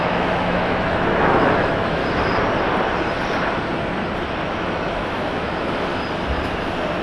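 Jet engines of an Airbus A321neo airliner rolling on the runway: a continuous rushing noise that swells slightly about one and a half seconds in.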